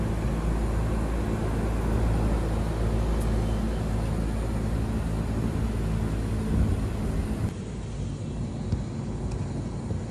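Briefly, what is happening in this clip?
Mitsubishi Electric VRF outdoor unit running on its test run after its faulty TH2 thermistor was replaced: a steady low machine hum with several pitched tones that slowly grows louder.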